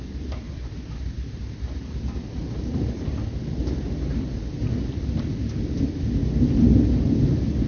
Soundscapes > Nature
STORM-Samsung Galaxy Smartphone Thunderstorm, Heavy Rain, Distant Booming Thunder Roll Nicholas Judy TDC
A thunderstorm with heavy rain and distant booming rolls.
distant, rain, boom, roll, thunderstorm, Phone-recording, heavy